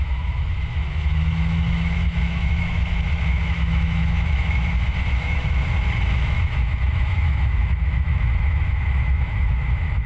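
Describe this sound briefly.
Rumbling wind and road noise from a moving vehicle, picked up by a low-mounted camera microphone while driving, with a thin steady high whine.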